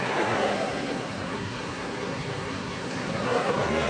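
Street traffic: cars running by on a narrow street. The sound swells twice, once shortly after the start and again near the end, each time with a steady engine hum.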